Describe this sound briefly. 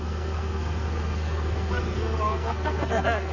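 Combine harvester's diesel engine running steadily as the machine drives along the road, a strong low drone heard from the open cab.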